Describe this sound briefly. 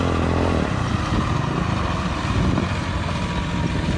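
Massey Ferguson 260 Turbo tractor's diesel engine running steadily under load as it pulls a heavily loaded trolley past.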